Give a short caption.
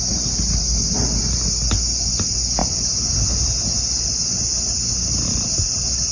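A steady, high-pitched chorus of insects.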